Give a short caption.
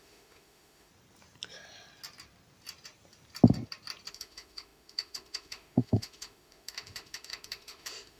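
Hamster working at the wire bars of its cage, its claws and teeth making quick, irregular clicks and ticks on the metal, with a few louder knocks against the cage.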